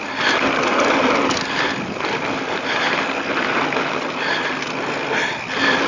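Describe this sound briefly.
Mountain bike ridden fast on a dirt singletrack: steady tyre and rushing noise.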